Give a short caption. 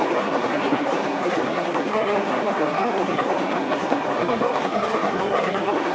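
Large vertical multi-cylinder stationary engine, direct-coupled to a generator, being started on compressed air.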